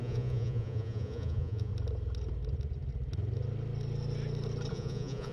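Polaris RZR RS1 side-by-side's twin-cylinder engine running under way, easing off briefly about two and a half seconds in and then picking back up, with scattered ticks and clatter over it.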